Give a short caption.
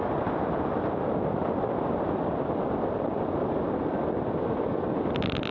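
Merlin PSA light sport aircraft's engine and propeller with rushing wind as it lands.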